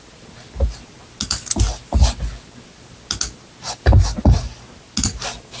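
A dozen or so faint clicks at a computer, many in quick pairs, starting about half a second in, over near silence: the mouse and keys being worked to start a screen share.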